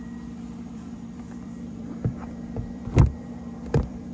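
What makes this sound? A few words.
handling noise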